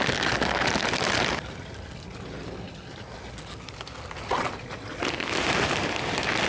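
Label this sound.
pouring soil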